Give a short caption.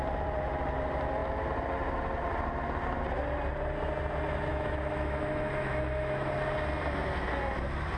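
Caterpillar 299D XHP compact track loader's diesel engine running under load as the machine drives on its rubber tracks, heard up close from a camera mounted on the machine.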